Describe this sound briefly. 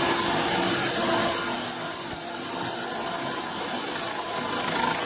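Bandsaw running steadily, its blade cutting through a briar block to rough out a tobacco pipe's outline, heard as an even hiss.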